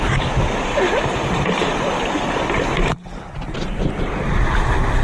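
Shallow river water splashing and sloshing around bathing elephants, with wind noise on the microphone. About three seconds in, a sharp splash is followed by the sound going muffled and quieter for about a second before returning.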